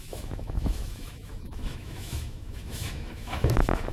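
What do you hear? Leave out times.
Hand mixing and kneading a wet flour-and-water dough in a plastic bowl.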